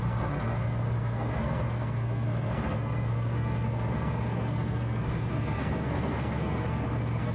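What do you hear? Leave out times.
HMT 5911 tractor's diesel engine running steadily under load as it drives a straw reaper harvesting wheat stubble, with the reaper's machinery turning. A constant deep drone with no breaks.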